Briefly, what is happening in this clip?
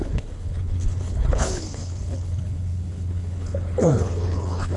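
Wind on the microphone, heard as a steady low rumble, with many light clicks from a baitcasting reel and rod being worked.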